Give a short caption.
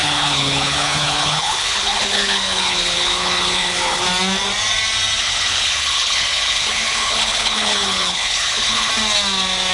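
Harbor Freight corded oscillating multi-tool running with a rigid scraper blade.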